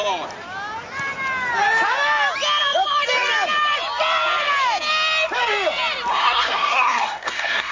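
Football spectators and sideline players yelling and cheering during a running play, many voices overlapping in rising and falling shouts with no pause.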